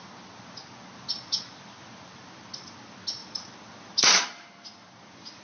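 A single shot from a Hatsan Model 95 .22 break-barrel spring-piston air rifle, about three and a half seconds in, with a short tail after it. Faint high chirps, likely birds, come and go before the shot.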